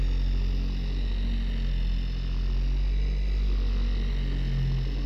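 Porter-Cable 7424 dual-action polisher running steadily, its foam pad working wax over a truck's painted hood.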